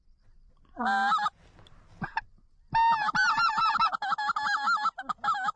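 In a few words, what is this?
goose call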